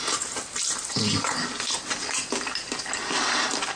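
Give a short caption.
A person chewing a mouthful of crisp-coated fried chicken wing: a steady run of small wet clicks and soft crunches.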